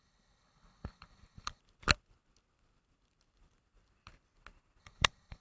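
Irregular sharp ticks and taps of wind-blown snow and ice pellets striking the camera, in two scattered clusters, the loudest about one and a half seconds in and again near the end, over a faint hiss.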